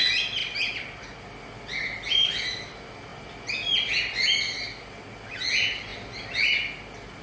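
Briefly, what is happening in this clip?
Cockatiels chirping.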